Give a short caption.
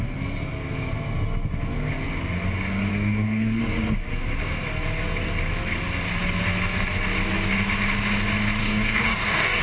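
Volkswagen Golf Mk1 1.8-litre four-cylinder racing engine held at steady revs on the line.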